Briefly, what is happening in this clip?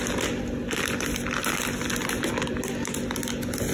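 Clear plastic bag crinkling with irregular crackles as it is handled and tipped to pour almonds into a bowl.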